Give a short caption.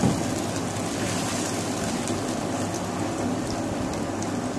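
Raw chicken pieces sizzling steadily in hot oil in a non-stick kadhai. A few sharp knocks come from the spatula against the pan as it is stirred.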